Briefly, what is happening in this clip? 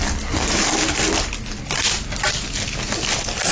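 Clear plastic shrink-wrap being pulled and peeled off a box, crinkling with irregular sharp crackles.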